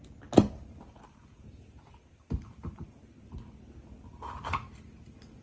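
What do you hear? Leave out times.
Knife work on bell peppers and tomatoes: about a dozen irregular sharp knocks and clicks of a knife cutting on a wooden board and cut pieces set down on a metal baking tray.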